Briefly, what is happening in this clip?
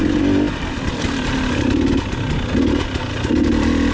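Dirt bike engine revving up and down constantly as the throttle is worked on a rocky singletrack, with clatter from the bike over the rocks.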